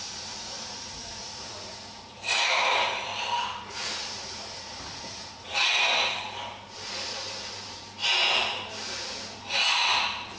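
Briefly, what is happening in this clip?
Forceful, hissing breathing of a karateka performing the Goju-ryu kata Tensho.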